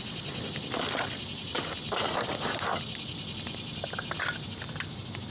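Small wood fire of twigs and bark crackling, with irregular sharp pops, clustered in the first half, over a steady faint high hiss.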